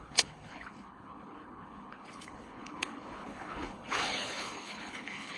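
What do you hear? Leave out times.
Baitcasting reel being cast.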